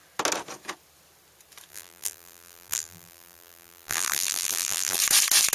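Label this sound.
rifle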